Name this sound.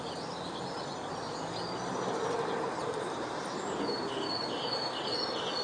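songbird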